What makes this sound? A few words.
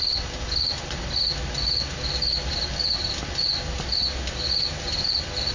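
cricket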